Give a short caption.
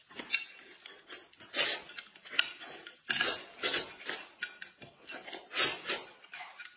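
Close-up eating sounds: noodles slurped and chewed, with chopsticks and a spoon clicking and scraping against plates in quick, irregular strokes.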